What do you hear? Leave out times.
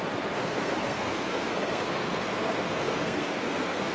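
Steady rushing of running water, an even noise that does not change.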